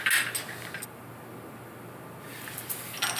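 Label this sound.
tea glass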